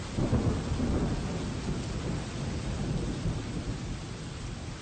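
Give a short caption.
Rain falling steadily.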